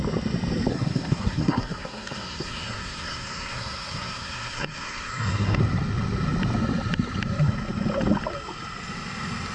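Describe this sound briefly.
A scuba diver breathing through a regulator underwater.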